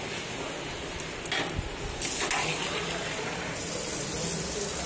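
Objects being handled and set down at a puja shrine: a few knocks and clinks, the two sharpest about a second apart, over a steady low hiss.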